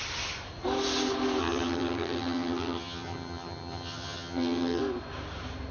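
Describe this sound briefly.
Union Pacific steam locomotives, the 844 and the Big Boy, working past under heavy exhaust.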